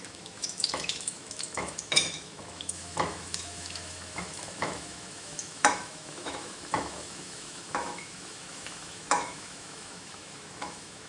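Cashew nuts frying in ghee in a non-stick kadai: a steady sizzle under irregular taps and scrapes of a spatula stirring and scooping them against the pan.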